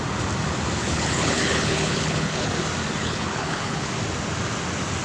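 Road traffic noise from cars passing close by, swelling about one and a half seconds in.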